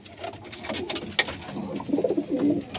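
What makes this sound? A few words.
pigeon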